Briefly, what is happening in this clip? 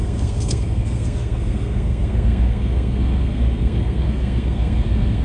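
Steady low rumble of road traffic.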